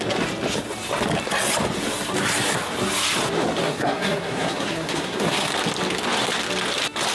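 A cardboard LEGO box being opened and its contents slid out: cardboard scraping and plastic bags of bricks crinkling, with several sharp knocks along the way.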